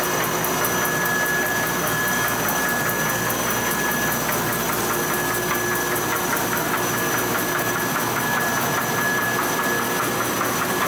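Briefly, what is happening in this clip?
Gonderflex flexographic narrow-web label press running: a loud, steady mechanical drone with a constant high whine, rollers and web turning at an even speed.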